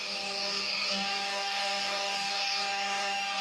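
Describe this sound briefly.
CNC router spindle carving a flower-and-leaf relief into an MDF panel with a small tapered bit: a steady high whine of several tones over the hiss of the cut.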